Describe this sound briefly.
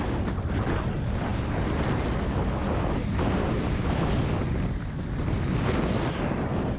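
Wind rushing over an action camera's microphone on a Santa Cruz Hightower LT downhill mountain bike at speed. Tyres roll over dry dirt, and the bike knocks and rattles over bumps throughout.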